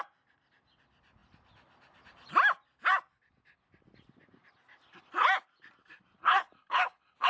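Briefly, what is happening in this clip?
Jack Russell terrier barking.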